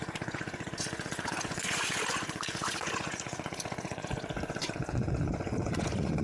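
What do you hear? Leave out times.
Feet squelching and sloshing through wet mud and shallow water.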